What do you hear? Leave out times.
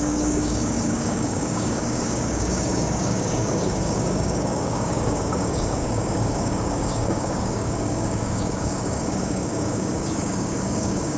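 Cicadas in the moat-side trees droning steadily in a high-pitched chorus, with a faint low hum from the sightseeing boat's small motor underneath.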